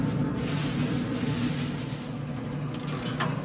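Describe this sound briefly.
Vehicle engine idling, a steady low hum.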